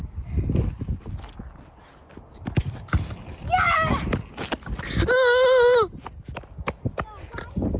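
A football kicked on a tarmac playground, a single sharp thud about two and a half seconds in. Children's shouts follow, the loudest a long, steady, high yell about five and a half seconds in.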